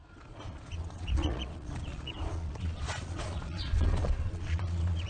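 Ducklings peeping in short, high chirps, several in quick succession, over soft splashing and paddling in a tub of water.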